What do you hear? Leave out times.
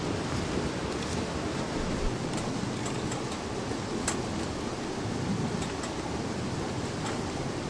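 Steady hiss of a flowing river with scattered small clicks and crackles from a small charcoal grill.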